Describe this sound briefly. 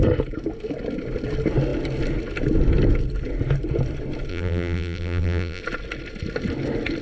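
Water sloshing and rushing around an underwater camera housing as the diver moves at and below the surface.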